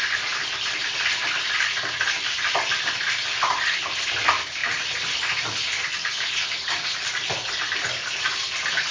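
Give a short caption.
Chicken pieces deep-frying in hot oil in a wok: a steady sizzle with a few louder pops and spatters.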